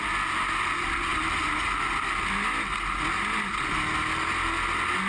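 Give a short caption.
Dirt-track race car's V8 engine heard from inside the cockpit at race pace, loud throughout, its pitch rising and falling again and again as the throttle is opened down the straights and lifted for the turns, over a constant rush of wind and chassis noise.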